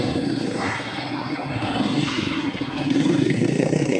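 Motorcycle engine running close by, with people's voices in the crowd rising over it.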